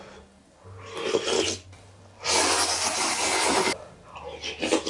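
A person slurping spicy ramen noodles and soup from a wooden ladle: a shorter slurp about a second in, then one loud slurp lasting about a second and a half that stops abruptly. Softer mouth noises follow near the end.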